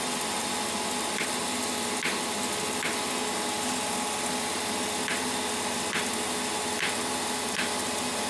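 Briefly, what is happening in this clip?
Kitchen knife slicing button mushrooms on a chopping board: about ten sharp taps of the blade hitting the board, unevenly spaced, over a steady low hum.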